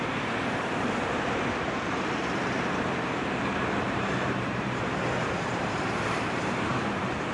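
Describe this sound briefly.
Steady road traffic noise.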